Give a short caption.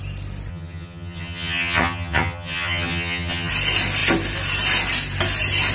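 Perforated metal turning peel scraping and clicking against the stone floor of an Ooni Koda 16 pizza oven as it is slid under a pizza to lift and turn it.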